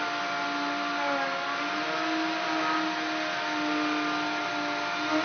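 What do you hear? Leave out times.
Router running at full speed in a slab-flattening sled, its bit surfacing a wood-and-epoxy slab.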